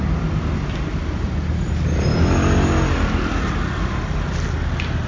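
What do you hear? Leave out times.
Street traffic at low speed.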